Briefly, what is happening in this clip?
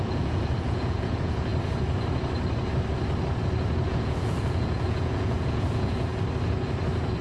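Caterpillar C13 ACERT diesel engine of a NABI 40-SFW transit bus running with a steady low rumble, heard from inside the bus near the rear.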